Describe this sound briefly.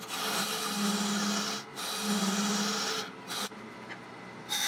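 A turning tool cutting into an oak bowl spinning on a wood lathe as the inside is hollowed out.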